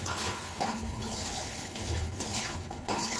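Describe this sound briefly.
Metal spatula stirring onions, tomatoes and spices frying in oil in a steel karahi.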